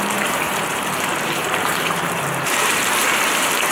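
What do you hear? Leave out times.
Japanese chicken curry simmering in a pan, its thick sauce bubbling in a steady wet hiss while a silicone spatula stirs it, with a few light knocks of the spatula against the pan.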